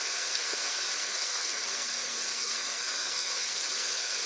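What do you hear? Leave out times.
Moose sausages sizzling faintly in a frying pan, a steady hiss.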